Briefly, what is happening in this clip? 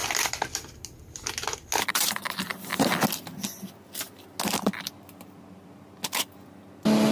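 Plastic food packets crinkling and rustling in a series of crackly bursts as they are handled and pulled off a shelf.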